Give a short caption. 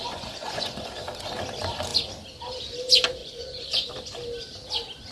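Birds chirping faintly, with many light clicks and taps from wrenches at work on the drum mower's nuts and bolts.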